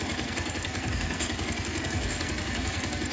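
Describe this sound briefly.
Motorcycle engine idling steadily, heard close to the crankcase, with a few short sharp clicks over it.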